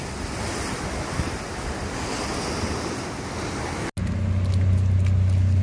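Waves washing on a rocky shore with wind on the microphone. About three and a half seconds in it cuts abruptly to a louder, steady low hum.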